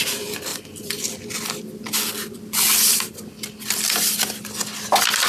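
Cardstock pages of a handmade journal rustling and sliding as they are handled and flipped: a string of short papery scrapes, loudest near the start and again near the end.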